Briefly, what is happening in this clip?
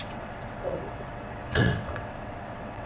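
Metal spoons and forks clinking and scraping against ceramic plates and bowls as people eat, in scattered sharp taps at irregular intervals.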